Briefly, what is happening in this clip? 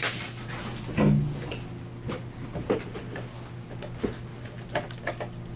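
Sealed trading card packs being handled.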